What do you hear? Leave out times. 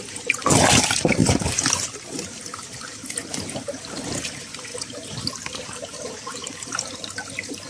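Water trickling.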